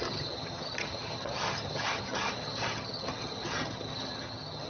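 A cloth rag wiping and rubbing the steel lower control arm around the ball-joint seat to clean it, as soft irregular scuffs that die away after about four seconds.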